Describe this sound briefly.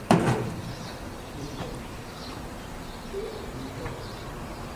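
Kitchen utensils and dishes clinking.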